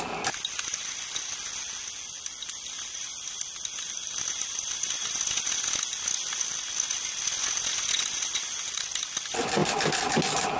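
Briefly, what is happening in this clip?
Small bristle brush scrubbing dirt out from between the keys of a Monroe LN160X mechanical calculator.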